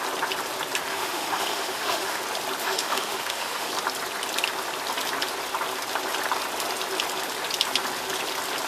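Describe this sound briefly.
Heavy rain falling steadily, a dense even hiss with frequent sharp ticks of drops striking close surfaces.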